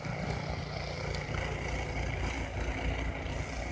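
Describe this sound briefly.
Snowblower engine running steadily as it throws snow.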